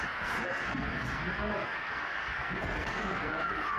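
Noisy gym room sound during sparring on a mat: a steady hiss with faint background voices and two soft thumps, about a second in and near three seconds.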